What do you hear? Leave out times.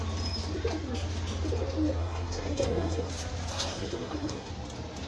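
Domestic pigeons cooing softly, over a steady low hum.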